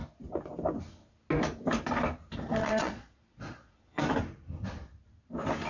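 Rummaging: a string of knocks, clatters and rustles as objects are handled and moved about, with sharp knocks about one and a half seconds in and again a little past the middle.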